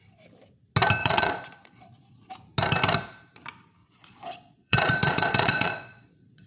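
A metal spoon scraping tomato paste out of a small tin can, three bouts of rapid scraping and clinking with a metallic ring, the last the longest.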